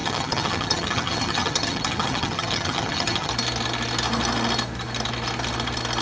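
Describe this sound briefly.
Atlas metal lathe running steadily, its spindle on freshly re-shimmed babbitt bearings, while a parting tool cuts into a spinning bar of 4140 steel. A steady low hum runs under a dense mechanical drive and cutting sound.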